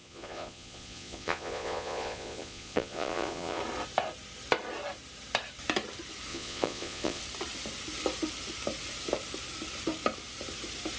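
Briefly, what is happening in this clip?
Diced red onion and green pepper sizzling in hot oil in the stainless-steel inner pot of an electric pressure cooker.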